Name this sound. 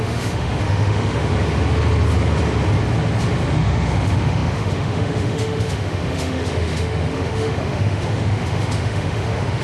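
bus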